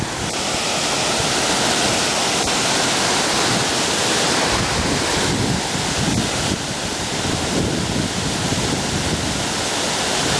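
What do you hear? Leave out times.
Water pouring over a low dam spillway.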